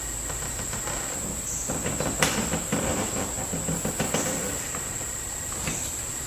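A blade scoring a cut along a hardwood floorboard: faint scratching with small clicks, the sharpest about two and a half seconds in, over a steady high whine.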